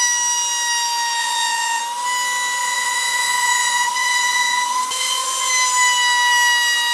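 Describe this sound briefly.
Table-mounted router running at full speed, a loud high whine that wavers slightly in pitch as the bit cuts into the edge of the wooden panel fed against it.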